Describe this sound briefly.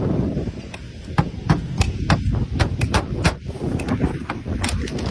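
Slater's hammer driving nails to fix roof slates.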